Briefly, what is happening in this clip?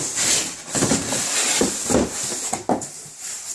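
Cardboard shipping box and its packing being handled.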